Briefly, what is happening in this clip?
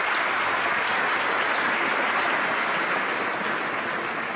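Large crowd applauding steadily.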